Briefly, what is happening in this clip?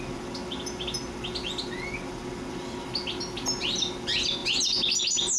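European goldfinch singing.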